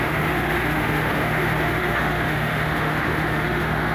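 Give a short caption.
VST Shakti MT 270 27 hp tractor engine running steadily at working speed, with the continuous loud mechanical noise of the attached implement it is driving.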